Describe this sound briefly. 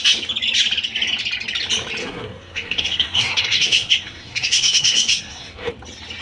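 A flock of budgerigars chattering and chirping.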